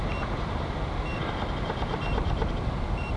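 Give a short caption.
A steady low rumble with faint, short, high beeps repeating at a regular pace, and a few soft knocks.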